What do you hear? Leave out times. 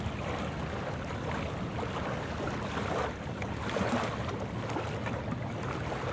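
Wind gusting on the microphone over choppy lake water lapping, in irregular surges with no steady tone.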